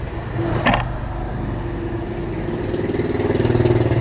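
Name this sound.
vehicle engine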